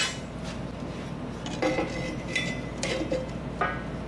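Steel parts being handled on a steel welding bench: about half a dozen sharp metallic clanks and clinks, the loudest at the start, some ringing briefly. A steady low hum runs underneath.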